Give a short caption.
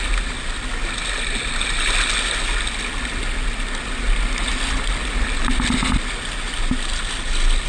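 Water rushing and splashing past the hull of an X-Yachts 442 sailing yacht running downwind, with a handful of sharp knocks.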